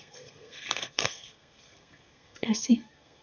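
Red yarn pulled through crocheted stitches with a yarn needle, a short scratchy draw about a second in, against near silence. A brief soft voice sound near the end.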